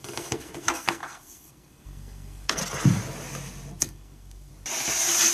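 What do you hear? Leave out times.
Large plastic building blocks and marble-run track pieces being handled and pressed onto a plastic baseplate: irregular clicks and clacks of plastic on plastic.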